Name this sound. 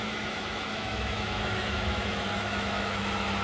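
wood chipper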